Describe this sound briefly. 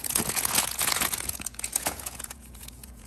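Foil Pokémon booster pack wrapper crinkling and crackling in the hands as it is worked open.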